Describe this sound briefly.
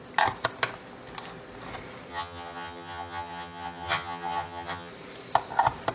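A screwdriver backing the screws out of a soldering tip polisher's plastic housing: scattered clicks and scrapes of the screws turning.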